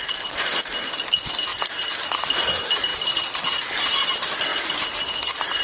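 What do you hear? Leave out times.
Fat bike rolling along a dirt trail covered in dry leaves, its tyres crackling and rustling, with two dogs running ahead on a towline and their footfalls mixed in. A thin steady high whine runs under it throughout.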